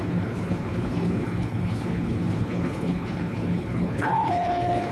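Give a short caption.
MTR M-Train carriage coming to a stop at a station, with a steady low hum under the running noise.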